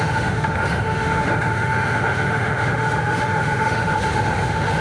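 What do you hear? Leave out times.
Royal Enfield Interceptor 650's 648 cc parallel-twin engine running at a steady speed.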